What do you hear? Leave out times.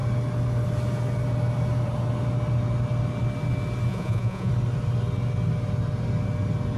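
Caterpillar 950 wheel loader's diesel engine running steadily, heard from inside the cab as a constant low hum with a steady higher whine above it.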